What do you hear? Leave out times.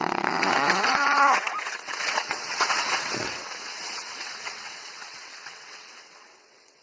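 Chainsaw running under load in the back cut of a large tree trunk, its pitch wavering.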